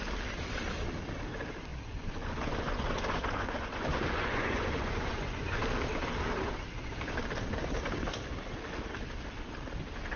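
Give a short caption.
Wind buffeting the microphone over the rumble and rattle of a downhill mountain bike riding fast over a rough dirt and rock trail, with a few sharp knocks from impacts.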